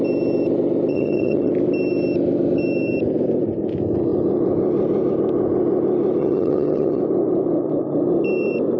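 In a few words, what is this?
RC truck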